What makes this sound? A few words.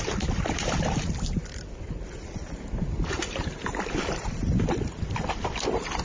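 fishing reel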